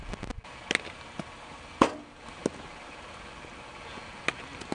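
Sharp knocks of baseballs in a catcher's blocking drill, the loudest about two seconds in, with fainter clicks before it and two more near the end.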